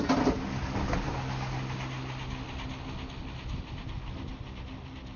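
Gondola lift cabin passing over a tower's sheave wheels: a quick clatter of knocks as the grip rolls over the wheels, then a low hum for about two seconds over the steady rumble of the cabin riding on along the cable.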